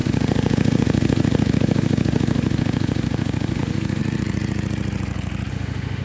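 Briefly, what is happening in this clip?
Ducati Panigale V4 Speciale's V4 engine idling steadily.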